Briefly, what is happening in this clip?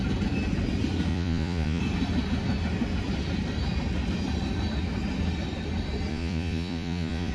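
Freight cars rolling past on the track: a steady, loud rumble of steel wheels on the rails.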